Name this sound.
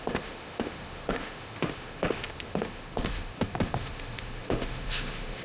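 footsteps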